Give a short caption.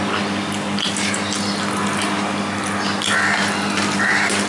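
Close-up wet chewing and mouth sounds of a person eating rice and fish curry by hand, with short clicks as fingers mix the rice on a steel plate. A steady low hum runs underneath.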